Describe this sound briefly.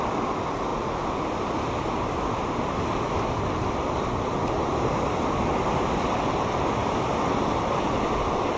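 Ocean surf breaking and washing over the rocks of a rocky shoreline: a steady rush of water with no distinct events.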